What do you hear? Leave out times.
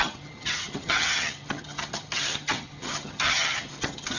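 Packaging being handled.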